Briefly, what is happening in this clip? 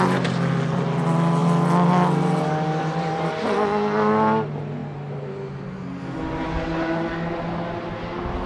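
The Mercedes-Benz CLK DTM (C209)'s naturally aspirated 4.0-litre AMG V8 racing engine running at high revs, its pitch climbing and dropping through gear changes. It grows loud in three swells as the car passes.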